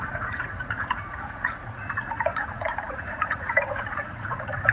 not so deep in the pond - you can hear the chimes outside and steps of people on the bridge